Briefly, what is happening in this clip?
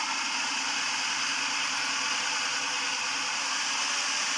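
Food processor motor blending thick mayonnaise: it starts up, runs steadily.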